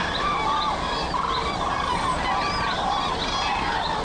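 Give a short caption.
A large flock of common cranes calling over one another: many overlapping calls, some rising and falling in pitch, with no pause.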